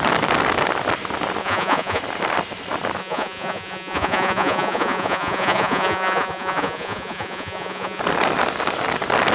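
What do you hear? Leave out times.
Wind buffeting the microphone of a camera on a moving Yamaha motorcycle, rising and falling in gusts, over the steady running of the bike's engine at cruising speed.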